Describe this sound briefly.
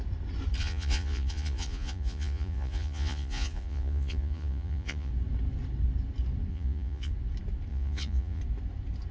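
A person chewing and crunching food.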